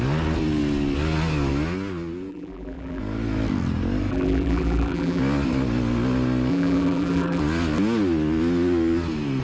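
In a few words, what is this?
dirt bike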